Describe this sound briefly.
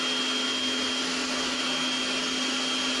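Kärcher electric pressure washer running steadily while its lance sprays soap solution onto a motorcycle: a constant motor hum with a thin high whine over the hiss of the spray.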